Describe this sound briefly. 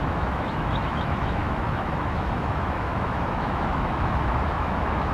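Steady hiss of distant road traffic, with a low fluttering rumble of wind on the microphone.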